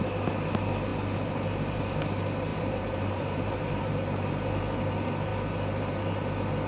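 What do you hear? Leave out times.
Steady low electrical hum with fainter higher tones above it, unchanging throughout.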